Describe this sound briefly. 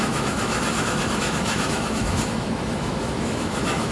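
Graphite pencil shading on textured watercolor paper: a steady scratchy rubbing in long strokes.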